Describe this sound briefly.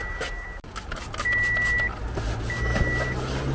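A car's warning chime beeping faintly with the door open.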